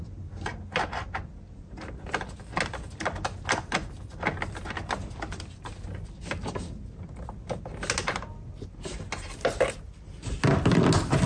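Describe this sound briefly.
Metal hand tools clicking and clinking on bolts as the intake manifold bolts are undone.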